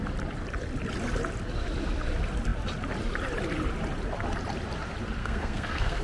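Water lapping and trickling around a paddled sea canoe, with small paddle splashes, over a low steady rumble.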